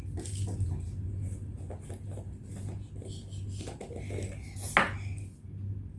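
Small jar with a red plastic lid being handled and opened by hand: light clicks and rubbing, with one sharp click about four and a half seconds in. A low steady hum runs underneath.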